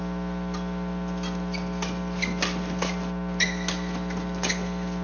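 Badminton rally: about ten sharp clicks of rackets striking the shuttlecock at irregular intervals, over a steady electrical hum.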